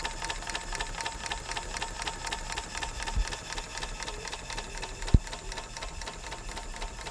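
1/10th-scale Markie ploughing engine model running on compressed air at about 10 psi, its motion setting up a rapid, even ticking. A single sharp knock stands out about five and a half seconds in.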